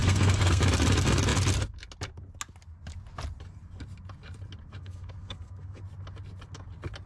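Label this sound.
power tool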